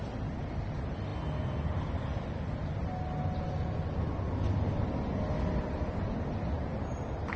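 Traffic on the elevated Meishin Expressway overhead: a steady, low rumble of passing cars and trucks.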